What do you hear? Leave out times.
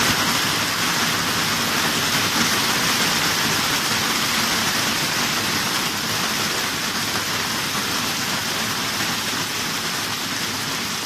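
Hailstones falling heavily onto a garden's lawn, paths and shrubs.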